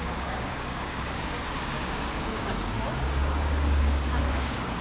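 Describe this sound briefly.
Town-centre road traffic.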